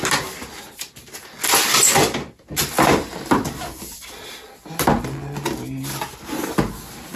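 Cardboard graphics-card packaging being handled: a scraping slide of cardboard on cardboard about one and a half seconds in, with irregular light knocks and taps as the black inner box is set on a desk and handled.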